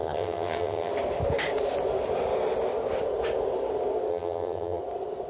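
A person getting up from a chair and moving right up to the camera: a few light knocks and clicks over a steady noisy hum, all cut off suddenly near the end.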